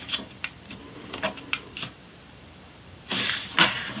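A letter-size sheet of paper handled and folded by hand: a few faint crinkles and taps, then near the end a short rustle as the paper slides over itself, with one crisp snap as the fold is pressed flat.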